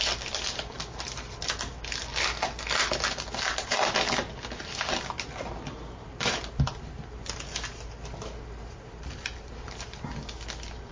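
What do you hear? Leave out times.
Crinkling and tearing of plastic wrapping as a sealed box of trading cards is unwrapped.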